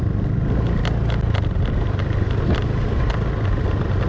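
Motor scooter's engine running steadily while riding a rutted dirt track, with a few short knocks and rattles scattered through it.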